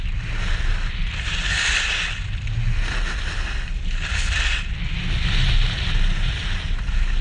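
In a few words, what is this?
skis on snow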